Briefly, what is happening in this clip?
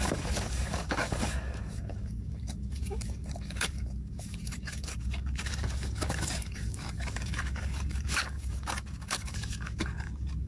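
Plastic sleeve and cardboard packaging crinkling and rustling as a new tablet and its accessories are unpacked by hand.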